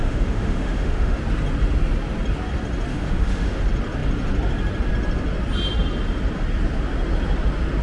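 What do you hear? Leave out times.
City street traffic at night: a steady low rumble of engines and tyres.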